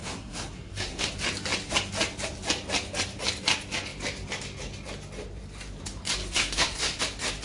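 Fast, regular scraping strokes, about four or five a second, with a short pause about five seconds in, over a low steady hum.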